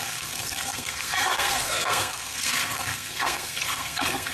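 Wooden spatula stirring cooked vermicelli upma in a nonstick kadai, with uneven scraping and shuffling strokes and two sharp knocks of the spatula against the pan, about two seconds in and near the end.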